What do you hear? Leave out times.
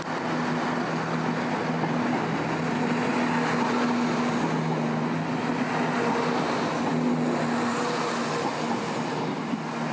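Diesel trains running at a station.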